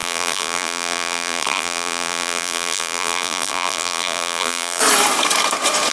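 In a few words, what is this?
wood handling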